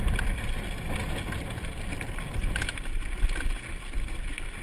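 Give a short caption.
Cannondale Trail SL1 mountain bike rolling down a rocky gravel track: a steady rough rumble of tyres on gravel and wind on the microphone, with the bike rattling and sharp knocks as it hits stones.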